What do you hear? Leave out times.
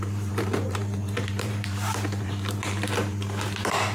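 Packing tape on a cardboard laptop box being slit and torn with the tip of a pen.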